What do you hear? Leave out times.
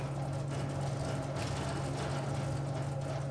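Seismic shake table running with a transfer switch cabinet mounted on it: a steady low machinery hum under a continuous shaking rattle.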